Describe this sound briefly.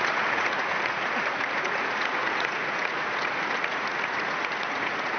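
Large auditorium audience applauding.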